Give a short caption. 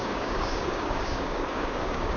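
Shallow mountain river running over a rocky riffle: a steady hiss of flowing water.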